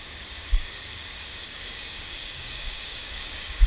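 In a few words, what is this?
surf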